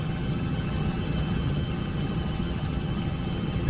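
Helicopter in flight: a steady, loud drone of engine and rotor with several steady high-pitched whines over it.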